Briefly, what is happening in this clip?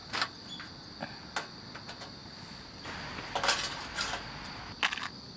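Steady, high chirring of crickets, with scattered sharp clicks, clinks and knocks of camp gear being handled over it.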